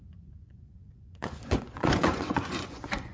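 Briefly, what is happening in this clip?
A sneaker box being handled and opened: irregular bursts of paper crinkling and rustling, broken by several sharp cardboard knocks and thunks, with short pauses between.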